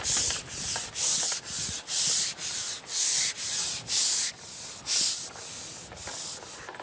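Preston Innovations Response margin fishing pole being slid out hand over hand: about a dozen rubbing strokes, roughly two a second, as the pole slides through the hands and over its rest.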